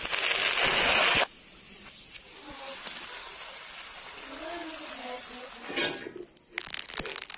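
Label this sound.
dried chilli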